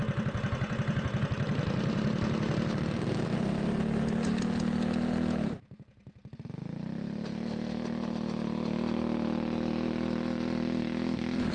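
Go-kart's Tillotson 212 single-cylinder four-stroke engine running under throttle, revving up from low speed to a steady high pitch. It drops away abruptly about halfway through, then comes back and climbs again.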